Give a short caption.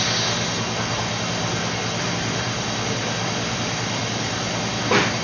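Commercial kitchen exhaust hood fan running steadily, with a low hum under the noise.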